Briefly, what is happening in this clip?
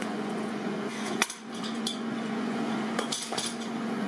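Steel parts clanking and knocking against each other about half a dozen times, at uneven intervals, as a metal workpiece and its jig are handled on a steel bench, over a steady electrical hum.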